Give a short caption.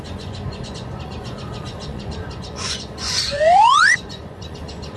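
Young hill myna chick begging while being hand-fed.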